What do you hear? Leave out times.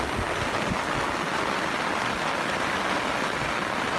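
Steady hiss and wash of ocean surf breaking on the beach.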